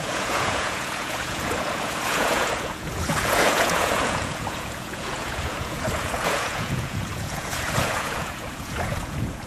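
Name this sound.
waves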